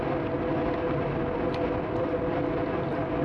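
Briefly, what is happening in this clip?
A steady machine hum with a constant droning pitch, under a few faint clicks of someone biting and chewing fries.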